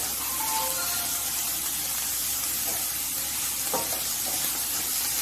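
Shredded cabbage and capsicum sizzling in hot oil in a kadai while being stirred with a spatula, with a couple of light knocks of the spatula against the pan about three and four seconds in.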